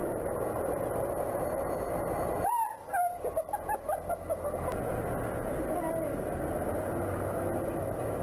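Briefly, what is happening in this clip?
Outdoor background noise with indistinct voices and chatter, interrupted by a few abrupt cuts.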